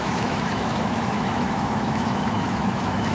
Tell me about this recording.
There was a dry spell of weather this morning, so I decided to make the most of it and go out recording. The location was a estuary, and the tide was on the way in (high tide around 3pm). After walking around and making a few recordings, I came across a inlet into what is called "Carnsew Pool", as the tide was coming in the water was rushing past me, swirling and bubbling (kind of), the current looked extremely strong. The location has changed since google did the satellite shots, above my location is a inlet that leads to the other body of water. The weather was cloudy, dry with a slight breeze. Slight post-processing - Used EQ to remove traffic hum. Microphones - 2 x DPA4060, Recorder - Tascam DR100